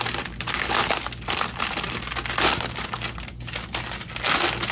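Clear plastic bag crinkling and rustling as hands open it and handle the folded flag inside, in irregular bursts with louder crackles about a second in, midway and near the end.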